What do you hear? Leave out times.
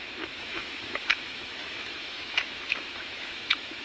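Eating with bare hands: scattered small clicks and smacks of roasted chicken being torn apart and chewed.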